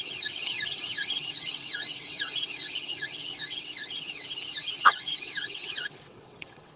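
Spinning reel on a feeder rod being wound fast right after the cast, making a high whirring squeal that wavers about two to three times a second with each turn of the handle. It stops abruptly near the end, with one sharp click shortly before.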